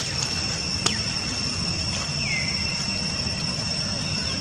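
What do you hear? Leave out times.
Steady, high-pitched insect drone outdoors among trees, holding two unchanging tones.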